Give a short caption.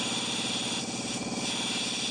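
Belt-driven electric wheelbarrow air compressor running steadily.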